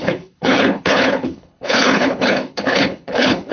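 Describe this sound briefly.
Motor-driven meat grinder running with a steady hum and a regular pulsing beat as it grinds a water balloon full of water beads.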